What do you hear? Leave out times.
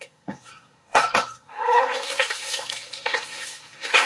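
Roasted Brussels sprouts being scraped with a spatula off a foil-lined baking sheet into a stainless steel mixing bowl: irregular scraping and clattering against the bowl, with several sharp knocks.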